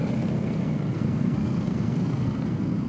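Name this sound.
kart engine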